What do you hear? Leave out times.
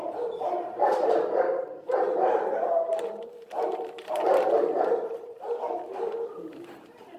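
Many shelter dogs barking at once in a kennel block, a dense, continuous din, with a few drawn-out higher calls rising above it.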